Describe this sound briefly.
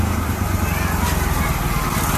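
Small motor scooter engine running as the scooter rides up close, growing steadily louder as it approaches.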